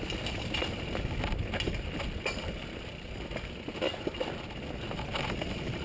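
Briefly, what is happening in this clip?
Mountain bike riding down a dirt and stony trail: tyres crunching over gravel and roots, with frequent sharp clicks and rattles from the bike over bumps.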